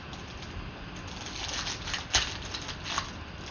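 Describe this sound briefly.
Foil wrapper of a trading-card pack crinkling and tearing as it is ripped open by hand.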